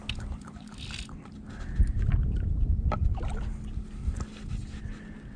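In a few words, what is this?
wind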